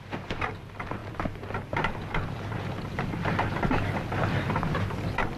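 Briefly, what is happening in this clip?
A horse being driven on: steady clip-clop of hooves with knocking and rattling.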